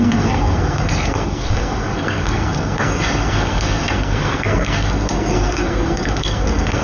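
Steel spoon stirring water in a steel bowl: faint scattered clinks and swishes, with a louder soft thump about one and a half seconds in.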